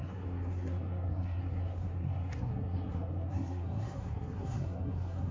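Steady low engine drone with a constant hum, unchanging throughout.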